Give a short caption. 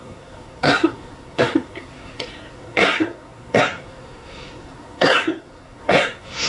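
A woman coughing in repeated fits after inhaling cannabis smoke from a bong.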